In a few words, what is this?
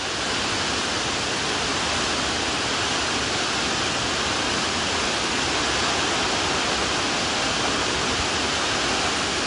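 waterfall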